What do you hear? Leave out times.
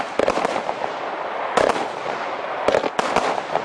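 Absolute Fireworks 908 Triumph firework cake firing shot after shot: a rapid, irregular string of sharp bangs over a constant hiss.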